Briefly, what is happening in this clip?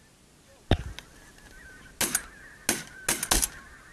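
A rapid volley of shotgun shots, about eight sharp reports, some in quick pairs, fired at geese passing overhead. Behind them geese honk faintly.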